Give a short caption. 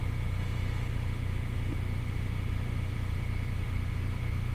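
Steady low electrical hum with faint steady higher tones, unchanging throughout; background noise of the recording setup with no distinct events.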